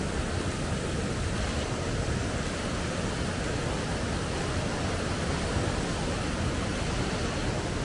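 Waterfall: water pouring over tiered rock ledges into a pool, a steady, even rush of water.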